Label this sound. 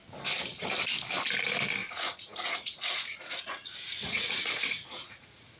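rooster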